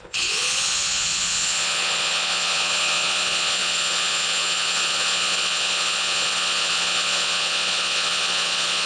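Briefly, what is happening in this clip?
Angle grinder cutting through a bolt clamped in a bench vise.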